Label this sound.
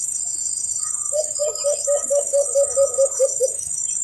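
dove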